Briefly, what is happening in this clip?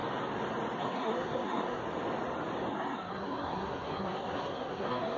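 Steady hum and rush of a stainless-steel metro train standing at the platform with its doors open.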